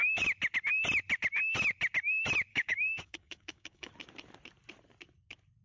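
Grey francolin calling loudly: a quick run of shrill rising-and-falling notes, about one every two-thirds of a second, with harsh clicking notes between them. The run stops about three seconds in, leaving a few fainter clicks.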